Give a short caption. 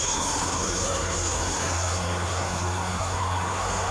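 Foam RC plane's motor and propeller whining overhead as a thin high-pitched whine that drifts up and down in pitch.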